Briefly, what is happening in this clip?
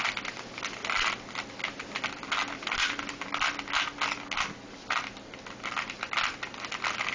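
Type A II 3x3 puzzle cube being turned by hand, its plastic layers clicking and clacking in quick irregular runs of turns with short pauses between them.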